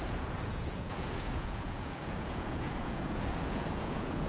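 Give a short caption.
Steady rush of ocean surf mixed with wind buffeting the microphone.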